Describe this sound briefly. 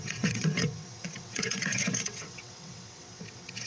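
Clattering clicks and knocks of gear being handled on a plastic sit-on-top pedal kayak as a hatch lid is lifted off.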